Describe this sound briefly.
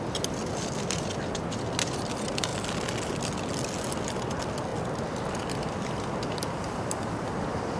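Street ambience: a steady background hiss with many scattered light clicks and rattles.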